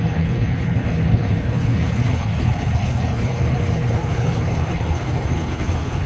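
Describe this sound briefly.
Steady drone of a self-propelled crop sprayer's engine, heard from inside its cab as the machine drives along the rows spraying. The noise holds even throughout, with a faint steady whine above it.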